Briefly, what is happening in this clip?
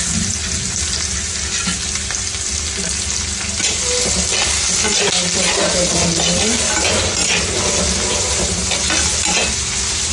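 Chopped onions frying in hot oil in a clay pot.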